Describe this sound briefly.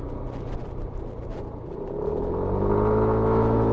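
2021 Yamaha NMAX 125 scooter's single-cylinder four-stroke engine and stock exhaust under way.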